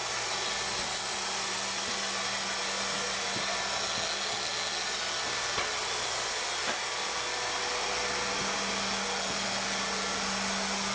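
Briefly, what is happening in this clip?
Roomba robot vacuum running, a steady motor whir with a low hum.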